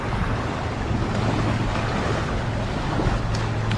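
Wind blowing across the microphone over open water: a steady rushing noise with a low steady hum underneath.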